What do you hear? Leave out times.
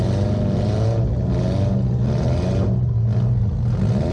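Demolition derby car's engine running hard, heard from inside the gutted cabin, its pitch rising and falling over and over as the driver gets on and off the throttle.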